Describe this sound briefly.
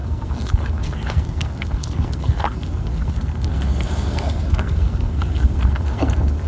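Dogs wading through a shallow rocky creek: scattered small splashes and drips of water over a faint, steady low rumble.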